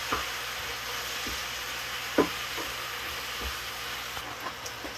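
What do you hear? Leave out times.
Tomatoes and onions sautéing in a frying pan, a steady sizzle, while a wooden spatula stirs them and knocks against the pan now and then.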